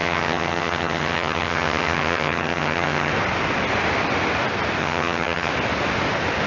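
Steady hiss of background noise, even and unchanging, with no speech.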